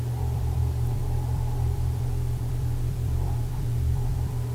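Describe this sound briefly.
Steady low hum and rumble of room background, with no other sound.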